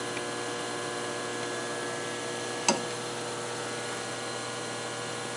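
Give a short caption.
Steady low electrical hum made of several fixed tones, with faint hiss.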